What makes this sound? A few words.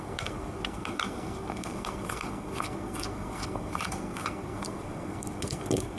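game controller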